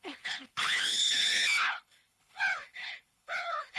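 A person's voice: a long, high-pitched scream of about a second, followed by several short cries that fall in pitch.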